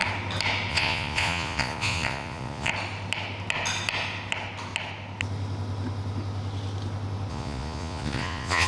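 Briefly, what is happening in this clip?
Knife slicing a banana on a wooden chopping board.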